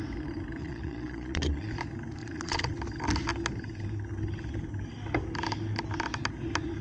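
Wind rushing over the microphone and bicycle tyres rolling on asphalt while riding, a steady low rumble, with scattered short clicks and rattles from the bike.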